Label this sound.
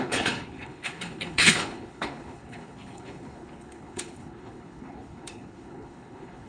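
metal tray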